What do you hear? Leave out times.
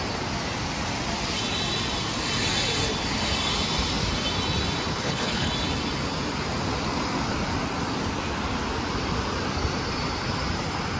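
Street traffic on rain-wet roads.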